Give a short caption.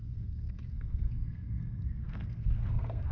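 Small fishing boat drifting on calm water: a steady low rumble of wind and water against the hull, with a few scattered knocks on board and brief faint voices.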